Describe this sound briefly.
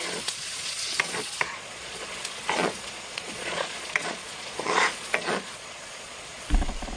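Onion-and-tomato masala sizzling in oil in a kadhai over a wood fire, with a wooden spatula scraping and knocking against the pan in irregular strokes as it is stirred: the masala is being fried down until the tomato breaks down.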